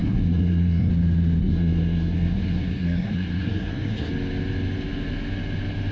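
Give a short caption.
SRF3 (Spec Racer Ford Gen3) race car's four-cylinder engine running at low, fairly steady revs.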